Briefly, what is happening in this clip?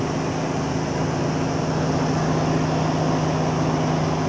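Ford Expedition/F-150 engine idling, heard close at the front grille as a steady hum with an even rush of air.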